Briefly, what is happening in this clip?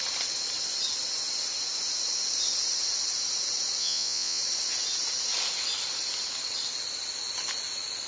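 A steady high-pitched insect drone, with scattered faint clicks and rustles.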